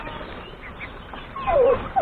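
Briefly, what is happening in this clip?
Chicken calling.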